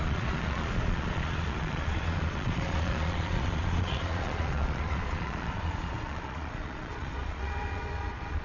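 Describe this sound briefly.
Busy road traffic: a steady rumble of passing cars, buses and motorbikes.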